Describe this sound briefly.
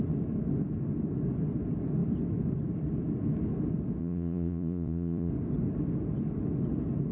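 Steady low rumble heard inside the cabin of a Boeing 737-500 under way, from its CFM56-3 engines and the aircraft's movement. It holds even throughout.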